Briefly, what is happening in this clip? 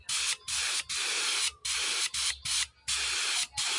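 Gravity-feed air spray gun hissing as it sprays a coat of tinted wood finish, in long bursts broken by many brief gaps.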